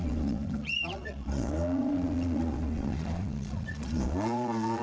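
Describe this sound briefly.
Modified Maruti Suzuki Gypsy's engine revving hard and dropping back again and again.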